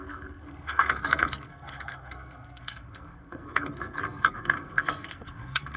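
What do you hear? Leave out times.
Hand ratchet clicking in short runs as it turns the screw of a brake caliper piston compressor tool, pressing a twin-piston rear brake caliper's piston back into its bore to make room for new pads.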